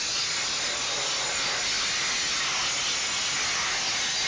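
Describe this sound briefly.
Diesel steam cleaner spraying steam: a loud, steady hiss.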